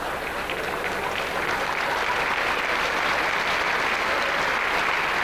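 Large audience applauding, the clapping building up after about a second and running thick and steady through the rest.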